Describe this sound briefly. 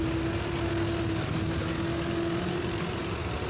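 Farm tractor diesel engine running under load, its pitch rising and falling slowly as the throttle changes.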